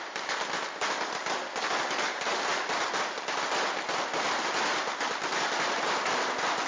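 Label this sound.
firecracker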